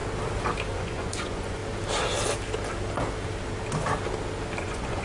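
Eating by hand: fingers squishing and mixing rice with pork curry on a foil-lined plate, with chewing, giving soft wet squishes and scattered light clicks. A sharp click about two and a half seconds in, over a faint steady hum.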